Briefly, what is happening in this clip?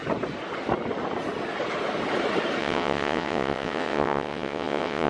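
Freight train of steel ore gondola wagons passing at high speed: a steady rumble and clatter of wheels on the rails.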